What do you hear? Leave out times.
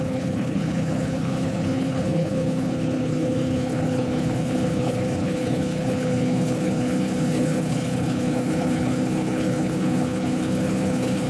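Lifted mud-bog pickup truck's engine held at steady high revs as its tyres spin and churn through deep mud.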